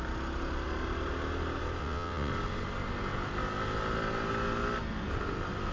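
Sport motorcycle engine pulling hard as the bike accelerates, its pitch rising steadily; about four and a half seconds in it dips briefly for a gear change, then climbs again.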